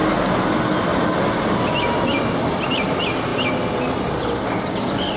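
Concrete mixer truck driving slowly along a street: steady engine and road noise. A bird gives about six short chirps in the middle.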